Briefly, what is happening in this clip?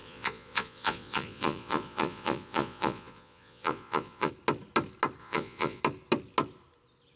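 An axe used as a hammer striking the steel tabs of a Simpson Strong-Tie joist bracket to bend them under.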